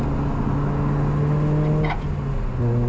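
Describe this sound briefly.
Honda Prelude's H22 four-cylinder engine pulling under acceleration, heard from inside the cabin.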